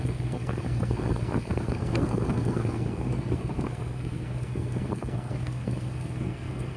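A steady low engine drone, with wind noise on the microphone.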